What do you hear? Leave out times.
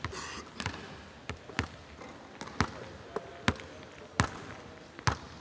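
Basketballs bouncing on a hardwood gym floor.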